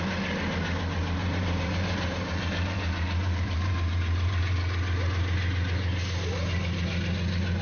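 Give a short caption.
Amtrak California bilevel passenger cars rolling past close by, a steady loud rumble of wheels on rail with a continuous low hum.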